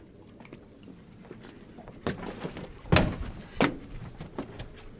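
Three dull thuds with lighter knocks and clicks between them, the loudest about three seconds in.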